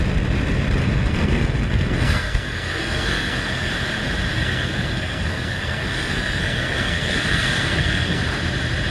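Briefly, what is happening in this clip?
Motorcycle engine running at road speed, with wind rushing over the bike-mounted camera's microphone.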